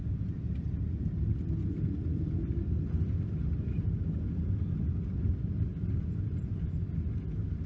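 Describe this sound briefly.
Deep cabin rumble of a Boeing 777-200 rolling along the runway after landing, slowly getting quieter as the aircraft slows.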